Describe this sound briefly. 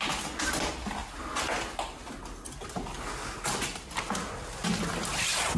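Irregular crunches and clicks of footsteps on a debris-strewn concrete floor, mixed with rustling as the handheld phone brushes against a fabric jacket.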